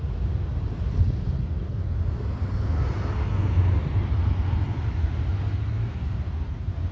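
Boeing 737 MAX 8 approaching head-on, its CFM LEAP-1B turbofans a distant rushing jet noise that swells about halfway through, over a low rumble of wind on the microphone.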